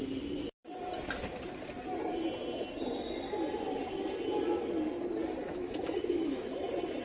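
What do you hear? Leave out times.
Many domestic pigeons cooing at once, a continuous low burbling chorus.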